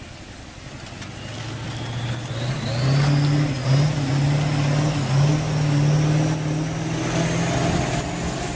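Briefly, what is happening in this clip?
Heavy truck engine running under load while the truck drives through a fast river, over a rush of water.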